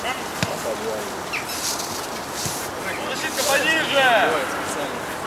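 Footballers' shouts carrying across an outdoor pitch, with a few sharp knocks of the ball in the first half and a call near the end.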